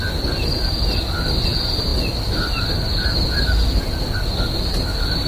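Crickets chirping: a steady high trill, with fainter short chirps repeating underneath.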